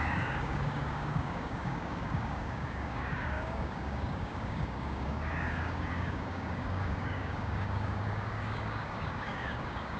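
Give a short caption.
Crows cawing a few times.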